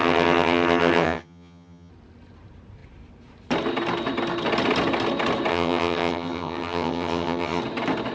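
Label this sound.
sewing machine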